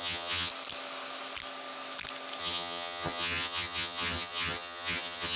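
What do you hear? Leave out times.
Vacuum cleaner running steadily with a crevice tool, sucking up a 'chunky crunch' mix of buttons, beads, sequins and grit from a rug. The hard pieces click and rattle as they shoot up the nozzle, over the motor's steady hum.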